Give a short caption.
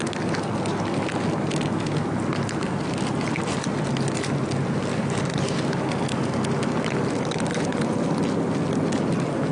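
Several cats crunching dry food close up, a continuous run of irregular sharp crunches and clicks over a steady chewing hiss.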